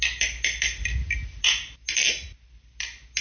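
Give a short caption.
Teflon-coated Nabalis Vulp balisong being flipped.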